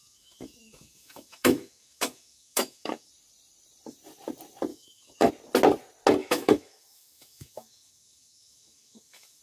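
Machete hacking at green bamboo poles: about nine sharp chops, a few spaced out at first, then a quick, louder run of five about halfway through.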